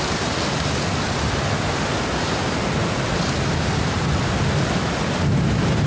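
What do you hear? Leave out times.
Thunderstorm: steady heavy rain hissing, with several low rolls of thunder rising and fading.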